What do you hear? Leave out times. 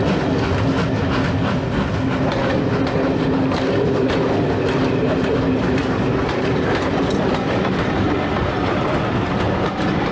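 Passenger coaches of a steam-hauled train rolling close past, their wheels clattering rhythmically over the rail joints.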